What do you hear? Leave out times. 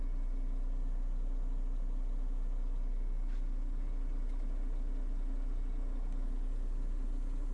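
Diesel engine of an International WorkStar 7600 dump truck idling steadily, a constant low hum heard from inside the cab.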